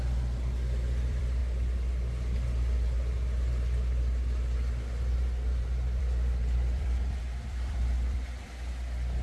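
Motorboat under way: its engine drones steadily, with wind and rushing water over it.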